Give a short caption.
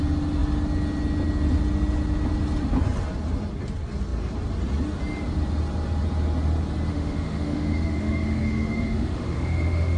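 Interior sound of a 2005 MAN 15.220 bus's rear-mounted diesel engine and driveline under way, heard from inside the cabin: a steady low rumble with a whine that climbs in pitch as the bus gathers speed, a few times over.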